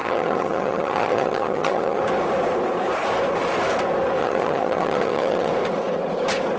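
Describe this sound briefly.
Skateboard wheels rolling fast over rough asphalt.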